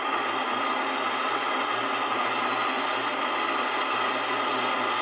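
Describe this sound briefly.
Mueller laundry spin dryer running steadily, an even whirr with several steady high tones over it. By its noise the repairer puts the fault down to a motor bearing rather than a bushing.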